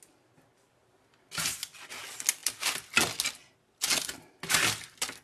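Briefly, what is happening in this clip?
Spatula scraping crispy smashed potatoes across baking paper on a baking tray.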